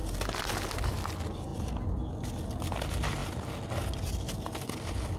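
Dry red dirt block crumbled by hand close to the microphone: irregular gritty crackling and crunching as it breaks apart, with a sharper crack about half a second in.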